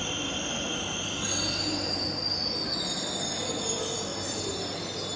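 Metro train moving along the platform with a steady high-pitched squeal over a low rumble; the squeal shifts higher about one and a half seconds in.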